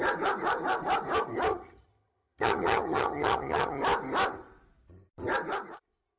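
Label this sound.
dog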